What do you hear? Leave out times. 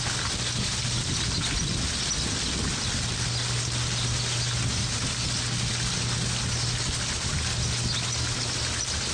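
Outdoor fountain jet splashing steadily into a stone-filled basin, with a low hum underneath that drops out and comes back several times.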